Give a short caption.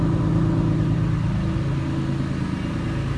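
Porsche 911 (996 Gen.2) Carrera's 3.6-litre flat-six idling just after a cold start following four months of winter storage. It runs smoothly, its idle note shifting a little now and then, a healthy start with nothing amiss from the exhausts.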